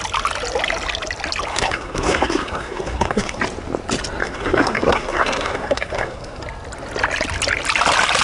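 Water trickling and splashing around a bamboo-framed landing net full of live carp, with many small flicks and slaps as the fish thrash in the mesh. A louder, longer splash comes a little before the end as the net is swished through shallow muddy water.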